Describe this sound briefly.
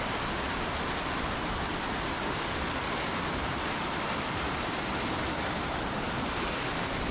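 Small sea waves breaking and washing up over a sandy shore.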